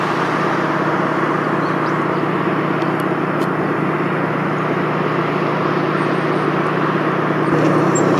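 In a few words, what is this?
engine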